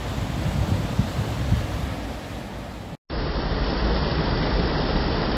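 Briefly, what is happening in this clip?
Shallow stream water rushing over a flat, rocky bed in a steady rush.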